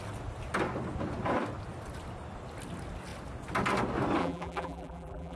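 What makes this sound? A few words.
water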